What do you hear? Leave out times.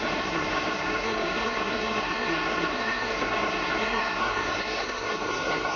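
Mollart A175 CNC twin-spindle gun drill running under power: a steady machine hum carrying several steady whining tones.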